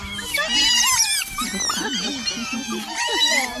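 A family group of otters calling together: many high-pitched squeaks and chirps overlapping continuously.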